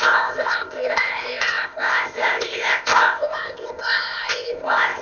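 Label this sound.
singing and clapping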